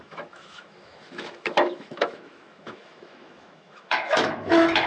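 Knocks and rattles of steel carport framing tubes being handled and fitted together. There are a few sharp knocks in the first couple of seconds and a denser clatter near the end.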